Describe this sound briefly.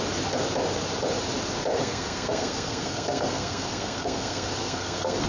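Stylus tapping and rubbing against an interactive whiteboard's screen as handwriting is written out: a string of short, faint taps and brief strokes at an irregular pace.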